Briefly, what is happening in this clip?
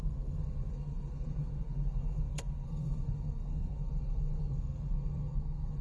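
Steady low rumble of a car's engine and tyres on the road, heard from inside the cabin while driving.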